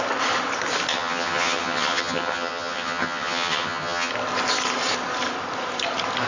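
A faint steady buzzing hum runs under scattered light clicks and rustles of hands and food as people eat with their fingers.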